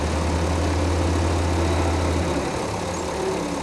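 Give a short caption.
Engine of a large bandsaw sawmill running steadily, its deep note shifting up and down several times.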